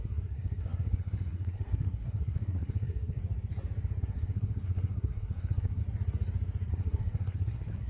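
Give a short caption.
Steady low engine-like rumble running throughout.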